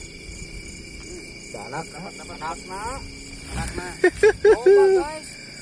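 Night insects such as crickets chirring steadily in several high-pitched tones. From about two seconds in, people's voices talk and exclaim over them.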